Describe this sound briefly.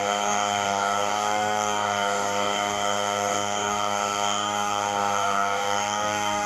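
Two-stroke chainsaw running at high revs under load, ripping lengthwise through a coconut log in freehand milling, with a slight waver in its pitch.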